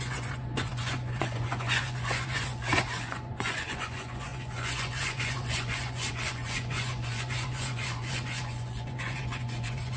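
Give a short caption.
A rag scrubbing dirt off an e-bike's bottom bracket spindle: rapid rubbing and scratching strokes with short pauses.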